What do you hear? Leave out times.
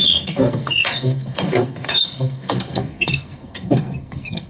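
The iron swing-bar latch of an old wooden double door being lifted and worked by hand: a series of knocks and rattles.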